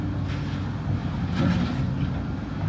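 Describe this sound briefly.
Caterpillar 325C hydraulic excavator's diesel engine running steadily under working load as it swings and moves its bucket. A few sharp clanks sound over the engine.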